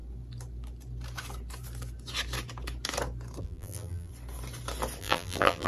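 Paper and plastic rustling and crinkling, with light clicks, as a DVD case is handled and opened to get at its paper insert. The rustling comes in louder bursts near the middle and toward the end.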